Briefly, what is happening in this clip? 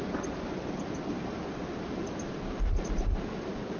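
Steady outdoor hiss of wind and water at a lakeshore, with scattered short, high-pitched ticks.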